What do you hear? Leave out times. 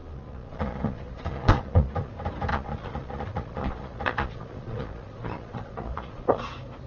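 Kitchen work sounds.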